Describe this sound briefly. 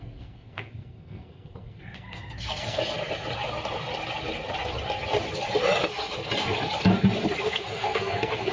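Metal pots clatter as they are shifted in a stainless steel sink.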